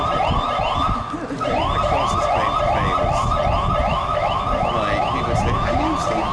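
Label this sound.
siren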